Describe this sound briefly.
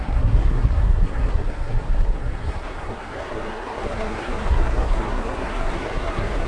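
Shallow mountain river rushing over rocks and riffles: a steady rush of water, with a low rumble that comes and goes.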